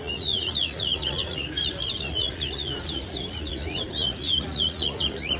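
Caged towa-towa finch singing a fast, continuous run of sharp, sweeping chirps over a low murmur of voices; it cuts off abruptly near the end.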